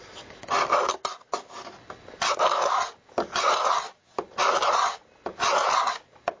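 Curved high-speed-steel hand scraper with a turned burr shaving boxwood deck planking in about six short rasping strokes, roughly one a second. The strokes take down high spots to level and smooth the planks.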